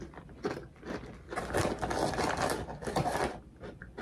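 A series of soft, irregular crackling crunches: potato chips being chewed and the foil chip bag being handled.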